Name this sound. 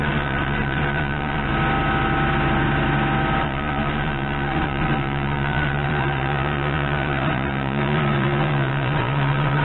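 hum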